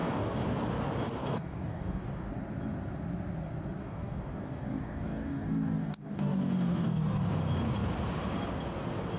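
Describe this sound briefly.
Steady road traffic noise.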